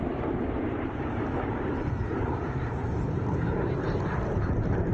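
Aircraft engine noise, loud and steady.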